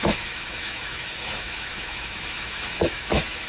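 Computer mouse clicking: a pair of short clicks at the start and another pair about two and a half seconds in, over a faint room hiss.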